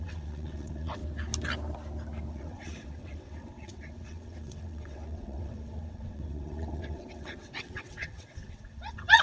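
Seven-week-old golden retriever puppies at play, with faint scuffles over a steady low hum, then two short, loud, high yips near the end.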